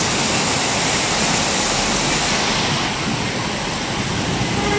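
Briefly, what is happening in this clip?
Heavy rain pouring down in a steady, dense hiss.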